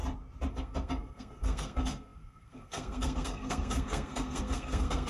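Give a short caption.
Antique Singer treadle sewing machine running, its needle and mechanism clattering in a fast, even rattle with a low hum from the treadle drive.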